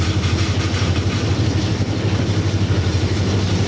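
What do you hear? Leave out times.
EMD 8-710G3 eight-cylinder two-stroke diesel of an EGM621 locomotive working at full throttle, a deep steady drone, with the wheels clicking over the rails, heard from a coach window.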